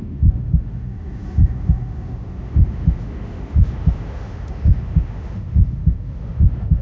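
Slow, heavy bass-drum beat: pairs of deep thumps about once a second, like a heartbeat, over a low hum.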